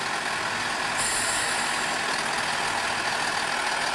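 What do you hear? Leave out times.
Class 165 Turbo diesel multiple unit approaching and running slowly alongside the platform.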